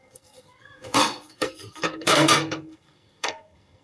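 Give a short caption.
Plastic plate set on a metal baking tin, the pair flipped over and the tin knocked and lifted off to turn out a steamed dhokla.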